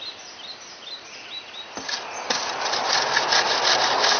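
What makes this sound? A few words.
hand tools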